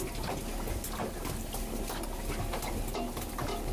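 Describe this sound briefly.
Steady wind and water noise around a small open aluminium boat on choppy water, with scattered knocks and clicks throughout.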